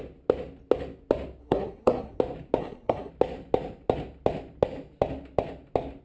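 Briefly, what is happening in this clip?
Wooden handle of a ball peen hammer tapping a piston down through a ring compressor into the cylinder bore of a Tecumseh HSK70 engine.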